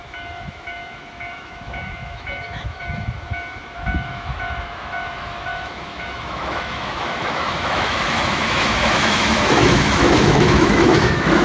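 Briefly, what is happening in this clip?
Railway level-crossing alarm ringing steadily, with gusty wind rumbling on the microphone.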